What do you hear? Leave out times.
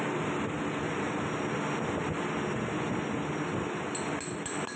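Steady, loud drone of ship's machinery.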